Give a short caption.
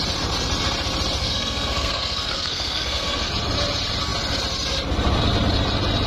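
Home-built bench circular saw ripping a teak log, its engine-driven blade running without a break.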